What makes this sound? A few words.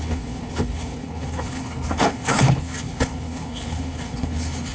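machine hum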